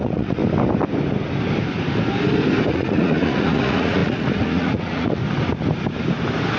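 Wind buffeting the microphone, with a vehicle engine running beneath it; the sound cuts in suddenly just after the start.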